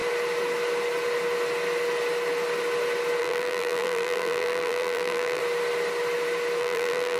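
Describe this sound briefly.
Steady machine whir with a constant hum, unchanging throughout.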